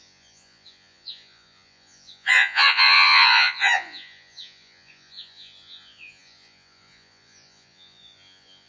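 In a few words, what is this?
rooster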